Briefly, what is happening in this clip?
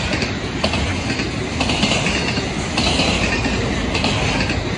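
Double-stack intermodal freight cars rolling past: a steady rumble with clickety-clack of the wheels over rail joints.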